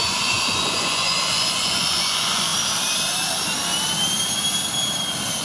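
Jet engines of a McDonnell Douglas MD-80-series airliner running at high power, a steady roar with a high turbine whine that rises in pitch partway through.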